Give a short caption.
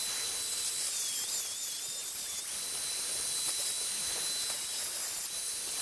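Corded angle grinder cutting through square steel tubing: a steady high whine over a grinding hiss, the pitch dipping slightly each time the disc bears down on the steel.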